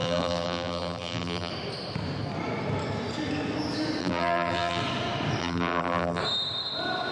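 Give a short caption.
Indoor basketball game: the ball bouncing on the hardwood court, many short high sneaker squeaks, and players' indistinct voices, all echoing in a large gym.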